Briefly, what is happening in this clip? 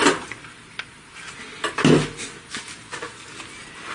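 Cardboard pattern pieces being handled and pressed into a felt-lined wooden case: irregular scraping and rustling of card, with three sharp knocks.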